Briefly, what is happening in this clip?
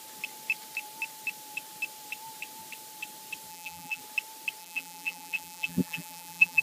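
Gold detector's faint steady threshold hum.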